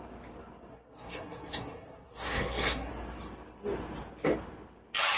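Handling noises from work on an FBD frozen-drink machine's plastic panels: a run of irregular knocks, clunks and scrapes, with a brief rushing noise about two and a half seconds in and the loudest clattering burst near the end.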